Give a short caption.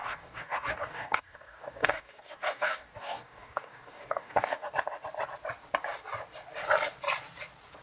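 Wooden rolling pin rolling out flour-dusted egg-noodle dough on a wooden board: a rapid rubbing clatter in several long bouts, with quieter pauses between them.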